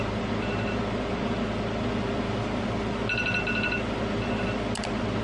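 Wake-up alarm beeping: bursts of about five quick high beeps, repeating every few seconds over a steady low hum. A single sharp click comes near the end.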